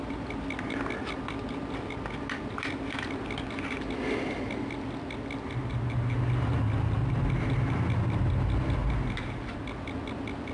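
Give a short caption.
Glock pistol's trigger clicking in dry fire, pulled again and again without racking the slide, with a piece of cardboard wedged in the ejection port.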